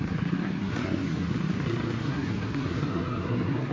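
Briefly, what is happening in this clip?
Honda Valkyrie 1500's flat-six engine running steadily at low revs.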